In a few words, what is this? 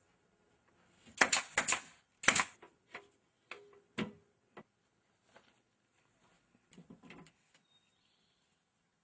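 table saw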